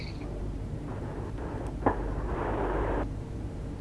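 Dead air on a broadcast: a faint hiss from an open audio line, with a single click about two seconds in. The hiss cuts off suddenly just after three seconds.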